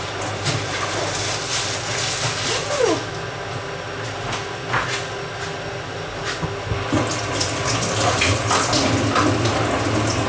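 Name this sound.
water tap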